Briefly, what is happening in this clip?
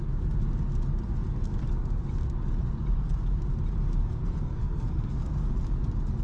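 Steady in-cabin driving noise of a Renault Clio with a 1.0 TCe three-cylinder petrol engine: low engine and road rumble with tyre hiss from a wet road.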